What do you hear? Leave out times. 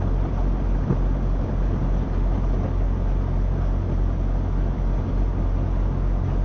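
Semi truck's engine running with a steady low drone and road noise.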